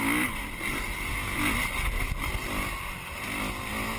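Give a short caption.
Dirt bike engine revving up and down as it is ridden hard around a motocross track, rising and falling through the laps.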